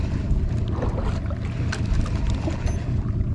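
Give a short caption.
A small boat's engine running steadily under wind noise, with scattered sharp clicks and knocks throughout.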